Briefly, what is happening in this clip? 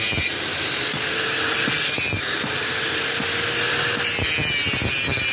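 Electric angle grinder with an abrasive disc grinding a steel badik blade forged from an old diesel-engine bearing. The disc is pressed to the steel and eased off again and again: a steady high grinding hiss.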